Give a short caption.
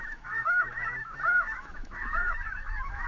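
Snow geese calling: a steady chorus of many overlapping high-pitched honks.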